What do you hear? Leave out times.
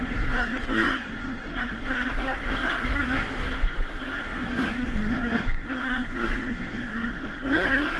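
Two-stroke dirt bike engine revving hard as it is ridden, its pitch climbing and dropping again and again through gear changes and throttle blips. A steady low wind rush sits on the onboard camera's microphone.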